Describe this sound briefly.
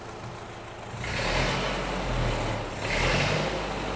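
Ford 8N tractor's four-cylinder flathead engine idling.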